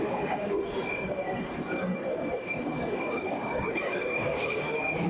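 Subway train running on the rails, a steady rumble with the wheels squealing in a high steady tone from about half a second in until just before the end.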